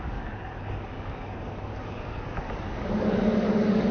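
Steady low engine rumble, joined about three seconds in by a louder, steady engine hum.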